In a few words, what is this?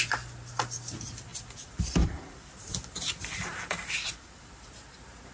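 crafting supplies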